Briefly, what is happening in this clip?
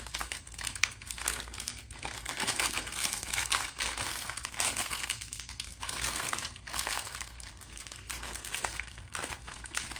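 A small foil snack bag of mini Cheetos crinkling and crackling continuously as it is squeezed and tugged at by small hands to get it open.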